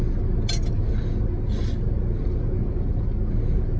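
Steady low hum of a car's cabin with the engine idling, broken by two brief rustling handling sounds, about a second and nearly two seconds in, as a sandwich is picked up.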